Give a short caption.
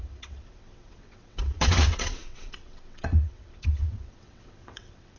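Metal spoon clinking and scraping against a stainless steel rice bowl while eating, in scattered taps and short runs.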